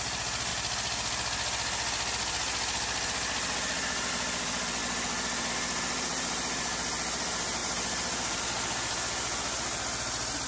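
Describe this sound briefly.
Farm tractor's diesel engine running steadily as it drags a cultivator on cage wheels through flooded paddy mud, puddling the field before rice planting.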